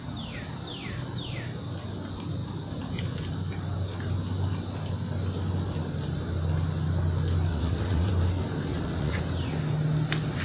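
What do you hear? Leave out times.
Steady chorus of insects in the evening, a continuous high-pitched trilling that runs unbroken.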